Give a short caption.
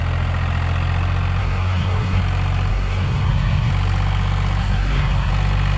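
Farm tractor's diesel engine running steadily while pulling a laser land leveler, growing gradually louder as it comes closer.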